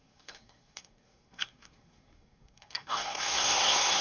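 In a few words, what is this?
electric knife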